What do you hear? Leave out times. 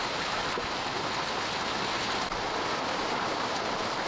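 Steady rain falling in a dense patter.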